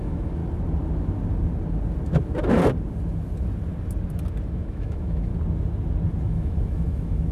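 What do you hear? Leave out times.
Car cabin noise while driving on a snow-covered road: a steady low rumble of engine and tyres.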